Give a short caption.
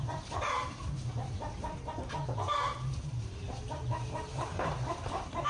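Chickens clucking in the background.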